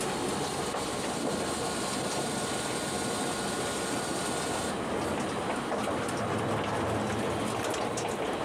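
Tokyu Setagaya Line tram running along its track, heard from inside the car: steady running noise with sharp clicks of the wheels over rail joints, a loud one right at the start and several more in the second half. A high hiss drops away about halfway through.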